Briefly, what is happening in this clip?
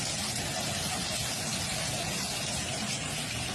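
Bathtub tap running, its stream pouring steadily into the tub near the drain with a continuous rush of water.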